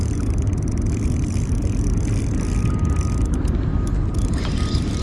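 Steady low rumble of wind buffeting the camera microphone, over the light whir of a spinning reel being cranked while a hooked fish is reeled in.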